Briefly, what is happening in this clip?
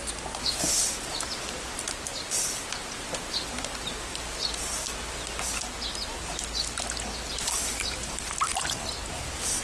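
A small dog stepping into and settling in a shallow plastic tub of water: scattered splashes and sloshing.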